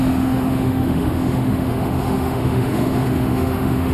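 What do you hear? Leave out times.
A motor tender's engine running steadily at low speed, with wind and choppy water noise.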